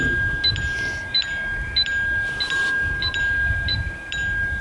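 Warning beeps from a budget beginner's drone: a short high beep repeating about every two-thirds of a second over a steady high tone, which the pilot takes for the low-battery alarm.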